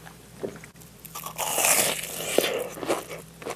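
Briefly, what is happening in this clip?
Close-miked chewing of spaghetti in meat sauce, with scattered sharp clicks.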